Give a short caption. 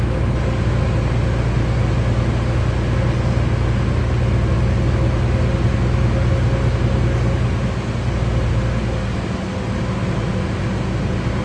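Solaris Urbino 12 IV city bus under way, heard from inside: a steady drivetrain hum with a faint whine over a wash of tyre noise on a wet road.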